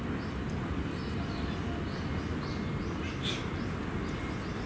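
Outdoor ambience: a steady low rumble with faint, high little bird chirps scattered through it, one a little louder about three and a half seconds in.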